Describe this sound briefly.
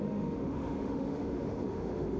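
Motorcycle engine running under way with heavy wind rumble.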